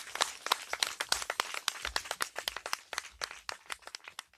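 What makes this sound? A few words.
applause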